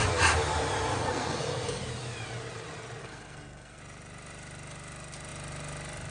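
1970 Ford F250 truck engine spinning down after a start attempt: a falling whine fades away over about two seconds, leaving a faint low steady hum.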